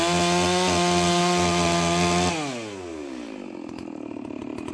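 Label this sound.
chainsaw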